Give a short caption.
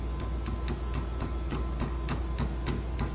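Small hammer tapping a waxed steel pin through a ramrod pipe's lug and the wooden stock.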